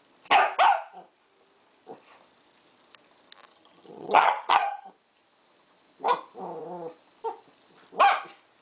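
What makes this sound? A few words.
dog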